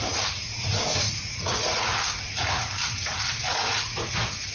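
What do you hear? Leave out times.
Wooden spatula stirring and scraping parboiled rice as it dry-roasts in a frying pan.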